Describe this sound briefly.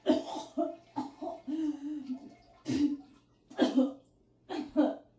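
A person coughing and gasping in short, irregular bursts.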